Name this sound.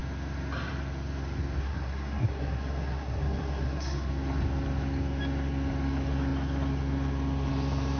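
excavator engine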